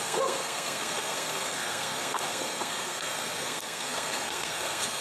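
A steady, even hiss of outdoor ambience, with a few faint short clicks and taps scattered through it, the sharpest about three and a half seconds in.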